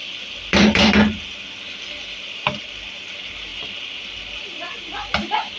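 Wooden spatula knocking against a frying pan while stirring chicken: a quick run of three loud knocks about half a second in, then single knocks near the middle and near the end, over a faint steady sizzle of the chicken frying.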